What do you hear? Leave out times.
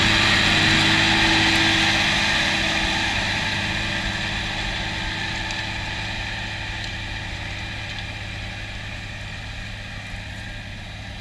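County 1454 four-wheel-drive tractor's diesel engine working steadily under load as it pulls a four-furrow reversible plough through the soil.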